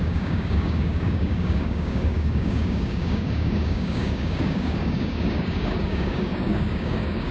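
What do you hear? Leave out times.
Freight trains passing on a mountain grade: a steady low rumble of diesel locomotives and rolling freight cars, with the clickety-clack of wheels on rail joints.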